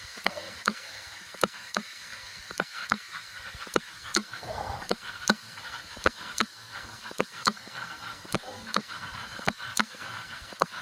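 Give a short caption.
Bath tap running into a filling bathtub, a steady rush of water.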